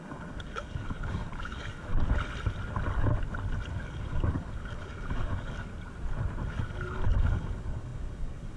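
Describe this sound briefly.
Shallow sea water splashing and sloshing, with irregular heavy thuds.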